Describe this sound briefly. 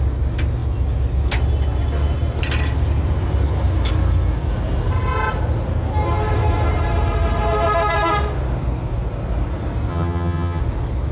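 Vehicle horns toot over a steady low rumble of engines.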